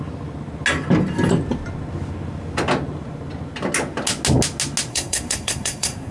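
Amber glass saucepan set down on a gas hob's metal pan grate with a few clatters, then the hob's spark igniter clicking rapidly, about six clicks a second for two seconds, as the burner is lit.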